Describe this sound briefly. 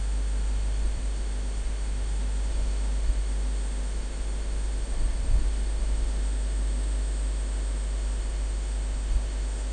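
Steady electrical mains hum with faint hiss on the recording line, with a few faint low bumps.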